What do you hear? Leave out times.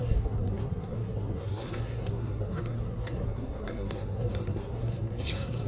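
Metal spoon scraping thick glitter slime out of a small plastic cup, with scattered sticky clicks, squishes and scrapes against the plastic, over a steady low hum.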